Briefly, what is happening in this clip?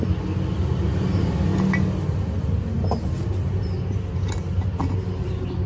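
Scattered light clicks and taps of parts being handled.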